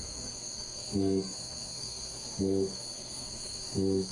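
Male kakapo booming: three short, deep booms about a second and a half apart, the mating call made to attract a female. Behind them a steady high insect chorus.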